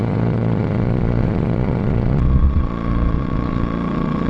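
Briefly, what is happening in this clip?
Honda EU22i portable inverter generator's engine running steadily.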